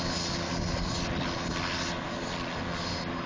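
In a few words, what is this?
helicopter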